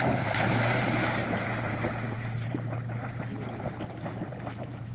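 Boykin Spaniel splashing into a pond and swimming out: a burst of splashing water at the start that dies down to quieter paddling and lapping. A steady low hum runs underneath.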